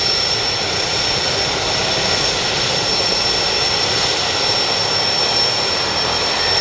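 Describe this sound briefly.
Quest Kodiak 100's Pratt & Whitney PT6A turboprop running on the ground.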